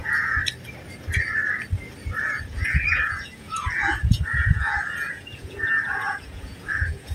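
Crows cawing over and over, a short call every half second to a second, with soft low thumps underneath.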